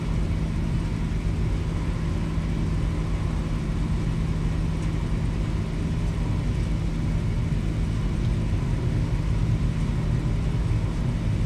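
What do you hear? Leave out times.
Steady low drone of a ferry's engines and machinery heard on deck while under way: a constant deep hum with an even rumble beneath and a faint higher whine, unchanging throughout.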